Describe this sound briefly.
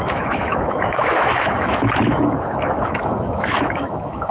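Water lapping against the hull of a small outrigger boat on open sea.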